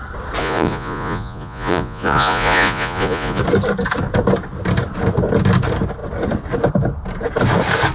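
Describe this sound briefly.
Irregular clicks and knocks of a hand wrench and metal fittings while a 10 mm nut is worked loose on a Lotus Esprit's headlight pod mechanism.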